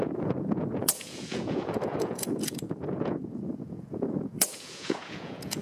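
Two moderated high-velocity centrefire rifle shots about three and a half seconds apart, each a sharp crack with a short ringing tail, heard from about ten feet to the side. A few lighter clicks follow each shot, over steady wind noise on the microphone.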